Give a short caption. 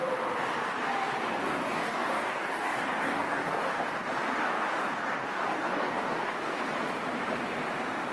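Busy city street traffic.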